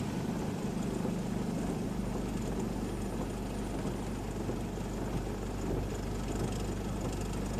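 Steady running noise inside a car's cabin as it creeps through slow traffic on a wet road: a low engine hum under an even hiss of rain and tyres.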